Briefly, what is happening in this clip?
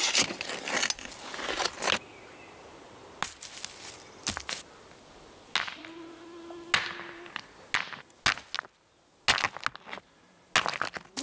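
Short-handled shovel digging into sandy, stony soil: repeated sharp chops and scrapes of the metal blade in irregular clusters with short pauses, and shovelfuls of sand thrown onto a heap.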